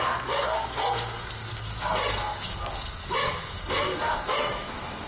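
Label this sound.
dog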